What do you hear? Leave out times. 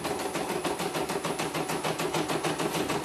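CNY E900 computerized embroidery machine stitching a design: a fast, steady needle clatter.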